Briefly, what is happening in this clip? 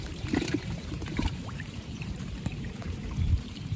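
Shallow muddy water in a flooded rice paddy splashing and trickling as hands move through it.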